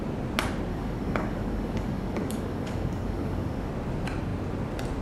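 A few faint, scattered clicks and ticks of fingers handling a small hard-plastic magnetic charging cable and picking a tiny sticker off its magnet, the clearest about two-thirds of half a second in.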